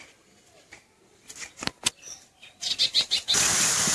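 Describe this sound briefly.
Scattered crackles and rustles.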